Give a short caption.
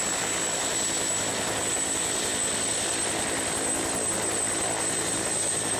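Mil Mi-8/Mi-17-type military helicopter flying overhead at height: a steady rotor and turbine drone that holds an even level.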